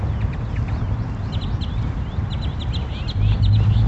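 Many short, high bird calls chirping over one another, growing busier after about a second and a half. A low rumble comes in near the end.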